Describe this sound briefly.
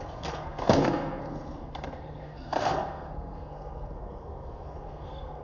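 Skateboard on concrete: wheels rolling steadily.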